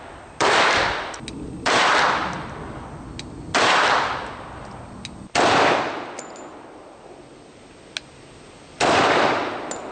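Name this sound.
gunshot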